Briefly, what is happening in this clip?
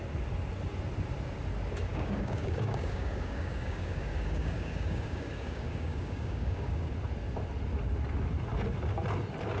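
Komatsu D61EX crawler bulldozer's diesel engine running steadily under load, with its steel tracks clattering and rock grinding.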